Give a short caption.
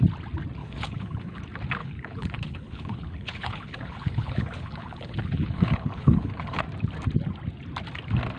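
Wet three-ply fishing net being hauled by hand over a boat's wooden side: water splashing and dripping off the mesh, with irregular soft knocks and wind buffeting the microphone.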